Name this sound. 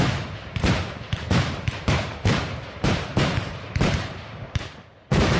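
fireworks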